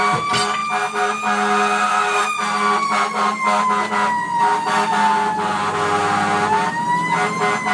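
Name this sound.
siren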